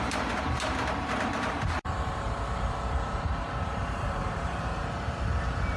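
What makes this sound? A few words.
metal roof panel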